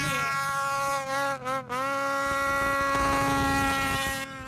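Snowmobile engine revving hard and held at high revs as the sled pulls a wheelie through powder. The pitch climbs fast at the start and stays steady and high, with a brief dip about one and a half seconds in, then eases off near the end.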